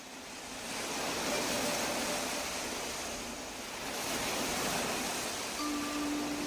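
Ocean surf sound fading in over the first second, then waves swelling and easing in a steady wash. A soft, steady ringing tone comes in near the end.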